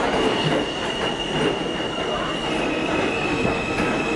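New York City subway F train of R160 cars moving through the station: a steady high wheel squeal over the rumble and clacking of the wheels on the rails. The squeal drops slightly in pitch about three seconds in.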